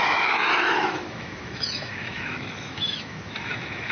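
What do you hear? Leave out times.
Radio-controlled Tamiya FF01 car's electric motor whining, rising in pitch, with tyre hiss on rough asphalt as it speeds toward the microphone.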